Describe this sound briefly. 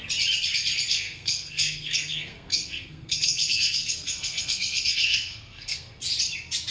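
A flock of budgerigars chattering and chirping: a dense run of short, high-pitched calls with a few brief lulls, over a low steady hum.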